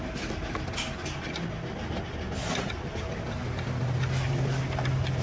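A few light metallic clicks and taps, the loudest about halfway through, as nuts are fitted by hand onto the studs of an air-suspension front shock's top mount. Under them runs a steady low hum that grows louder in the second half.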